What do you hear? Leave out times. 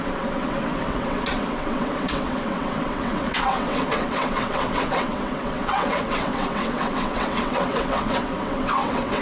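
A spatula stirring and scraping chopped pork in a frying pan.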